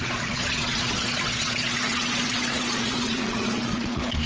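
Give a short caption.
Water trickling and running along a wet rock tunnel floor, a steady sound throughout.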